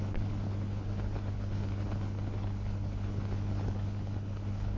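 Steady low hum and hiss of an old film soundtrack, with a single sharp click about a third of a second in.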